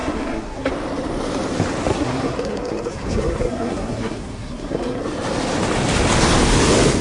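Ocean surf washing up on a beach, with one wave breaking louder about five and a half seconds in. Wind rumbles on the microphone underneath.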